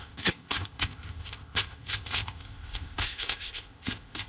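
A deck of oracle cards shuffled by hand, hand to hand: a quick, irregular run of card snaps and slaps, about three a second.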